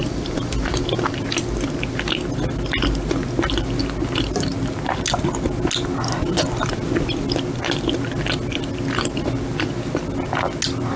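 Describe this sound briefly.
Close-miked chewing: soft, sticky clicks of chewy tteokbokki rice cakes being eaten.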